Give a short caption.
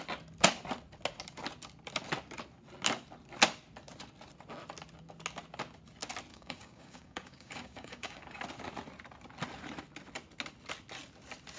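Cardboard box and plastic packaging of a toy train set handled by hand as it is opened.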